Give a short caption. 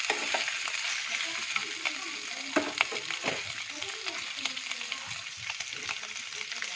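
Pork pieces sizzling in oil in a metal pan, a steady hiss that eases slightly over time.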